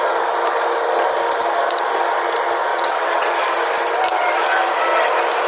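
Ratchet with a 21 mm socket clicking in short irregular runs as it backs out the front brake caliper bolts, over a steady background hum.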